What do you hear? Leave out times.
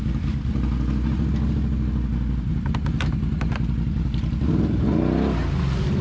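ATV engine running under way.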